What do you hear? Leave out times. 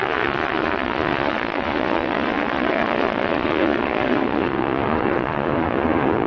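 Several BAE Hawk jet trainers, each with a single Rolls-Royce Turbomeca Adour turbofan, flying past in close formation: a loud, steady jet rush that holds without a break.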